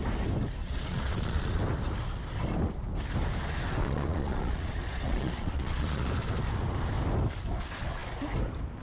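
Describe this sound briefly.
Wind rushing over an action camera's microphone during a fast ski run, mixed with the hiss of skis sliding over snow. It is a steady, loud rush with a few brief dips.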